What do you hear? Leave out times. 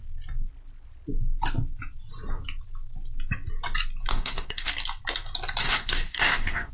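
Foil trading-card pack wrapper crinkling and tearing as it is ripped open by hand.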